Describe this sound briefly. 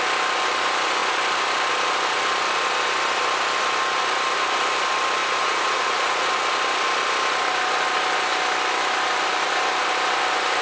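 Portable generator running steadily, a loud continuous engine drone with a faint steady whine in it.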